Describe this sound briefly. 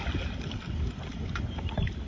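Wind rumbling on the microphone and water lapping at a small fishing boat's hull.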